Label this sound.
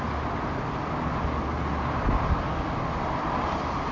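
wind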